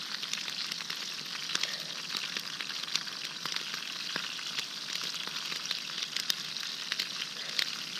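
Perch frying in oil in a pan over a campfire: a steady sizzle with frequent sharp crackles and pops.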